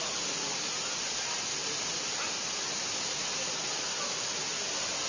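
Tall, narrow waterfall plunging into a rocky gorge: a steady rushing hiss.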